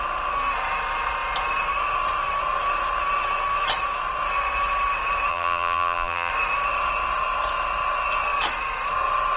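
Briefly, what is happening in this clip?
Radio-controlled scale Komatsu excavator's electric drive whining steadily as it digs and swings, the pitch wavering and dipping briefly under load.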